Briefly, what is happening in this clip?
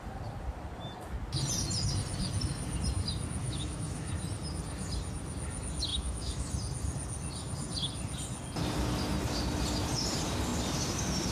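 Outdoor ambience: birds chirping over a steady low rumble.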